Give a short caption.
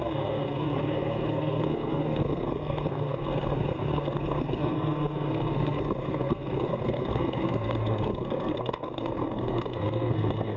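Suzuki adventure motorcycle's engine running steadily while under way on a gravel road, over a constant rush of road and wind noise.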